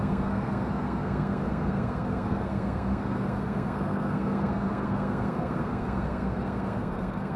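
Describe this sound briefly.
Spitfire engine running steadily in cruising flight, heard from inside the cockpit: one constant low note over a rushing of air.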